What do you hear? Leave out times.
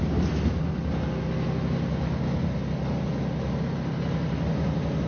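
Mercedes-Benz O405GN articulated city bus running with a steady low engine drone.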